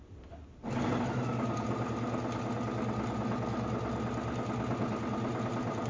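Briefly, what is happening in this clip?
Brother Stellaire sewing machine.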